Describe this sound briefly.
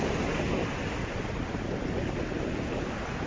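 Sea waves breaking over a flat rock shelf and washing across a rock pool.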